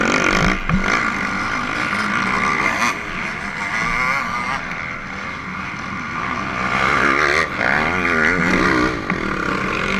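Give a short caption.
Motocross dirt bike engine running hard around a dirt track, heard from on the bike. The pitch rises and falls repeatedly as the rider accelerates and backs off through corners and straights.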